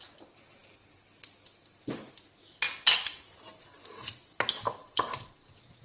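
Wooden spoon stirring mustard seeds in oil in a kadai, knocking and scraping against the pan in a string of separate strokes, the loudest about two and a half seconds in.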